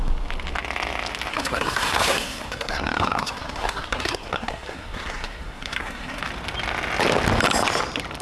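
A car tyre rolling slowly onto rubber chicken toys on asphalt, with dense crackling and popping under the tread. There are louder surges about two and three seconds in and again near the end.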